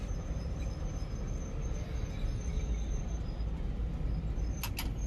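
Bus engine and drivetrain running with a steady low rumble, heard from inside the driver's cab while driving. Two short, sharp sounds come close together about five seconds in.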